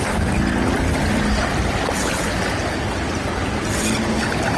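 River current flowing steadily close to the microphone, water rushing past a rock in the shallows.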